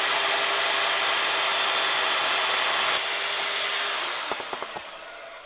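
Portable band saw mounted in a stand, running and cutting through a plastic motorcycle fender. The cut noise drops off sharply about three seconds in, and the saw motor winds down over the last second or two.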